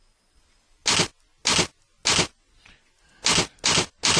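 Computer keyboard keys struck one at a time while a password is typed: six loud separate clacks. The first three come about half a second apart, then after a pause three more follow in quicker succession.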